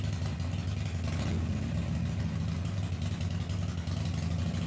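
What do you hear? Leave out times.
2007 Harley-Davidson Sportster 1200's air-cooled V-twin idling steadily through aftermarket Screamin' Eagle II slip-on mufflers.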